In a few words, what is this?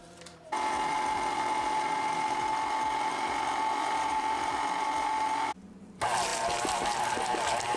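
mixer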